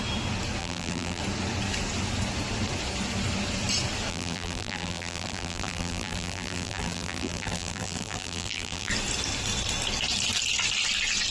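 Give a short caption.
Puris deep-frying in hot oil in an iron kadai, the oil sizzling and crackling with many small pops.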